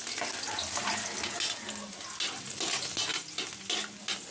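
Chopped garlic sizzling in hot oil in a wok while a metal spatula stirs it, knocking and scraping against the wok in quick, irregular clicks.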